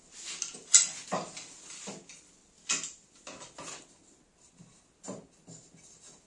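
Irregular light knocks, taps and brief scrapes of a wooden workpiece and tools being handled on a work surface, with no power tool running.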